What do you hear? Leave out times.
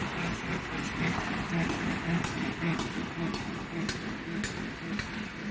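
Power forging hammer striking a red-hot steel billet on its die in a steady run of sharp, repeated blows, over the continuous din of forge-shop machinery.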